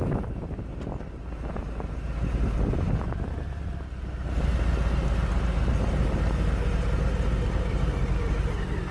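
Cruiser motorcycle engine running with wind buffeting the microphone as the bike slows, then settling into a steady idle from about halfway through.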